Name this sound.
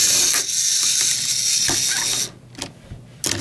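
toy mechanism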